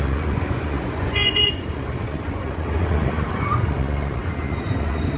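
Street traffic rumbling steadily, with one short, high vehicle horn toot about a second in.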